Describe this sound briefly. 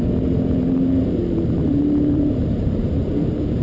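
Subaru BRZ's 2-litre flat-four boxer engine and exhaust under hard acceleration: the pitch climbs through each gear and drops sharply at each upshift, several times over.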